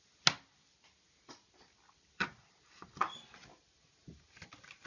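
Handling taps and clicks on a wooden desk as a small screwdriver and an iPhone are handled and set down. There are a handful of separate sharp knocks, the loudest about half a second in, then a quick run of small ticks near the end.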